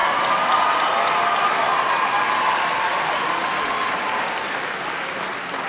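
Large theatre audience applauding and laughing in a dense, steady wash of clapping that eases slightly near the end.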